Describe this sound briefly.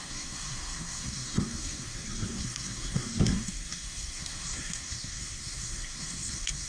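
Handheld lighter struck again and again to light a pile of dry leaves.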